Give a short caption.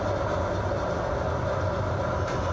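Fishing vessel's engine and machinery droning steadily in heavy seas, a constant low hum with a few light clicks and rattles here and there.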